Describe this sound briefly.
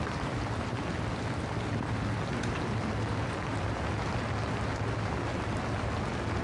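Light rain falling on wet pavement: a faint, even hiss with a few soft ticks of drops, over a steady low hum.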